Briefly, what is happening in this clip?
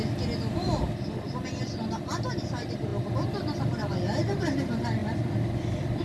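Engine of an amphibious tour bus running with a steady low drone as it cruises on the river, with people's voices over it.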